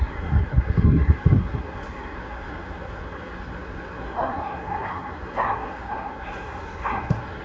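Steady hum of an electric train standing at a station platform, with a few low, muffled thumps in the first two seconds. A voice comes in about four and a half seconds in.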